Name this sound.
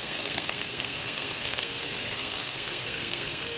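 frying meat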